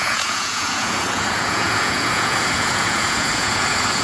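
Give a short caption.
Hot air rework station blowing a steady hiss of hot air onto a flux-coated eMMC chip, heating it to desolder it from the circuit board.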